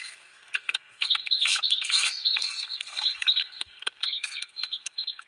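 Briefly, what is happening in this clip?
Rustling, clicks and light taps from hands working on leaf-littered ground and grass around a small bamboo bird trap.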